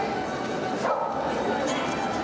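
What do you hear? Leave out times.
Small dogs yapping and barking over a constant murmur of voices from the crowd in the hall.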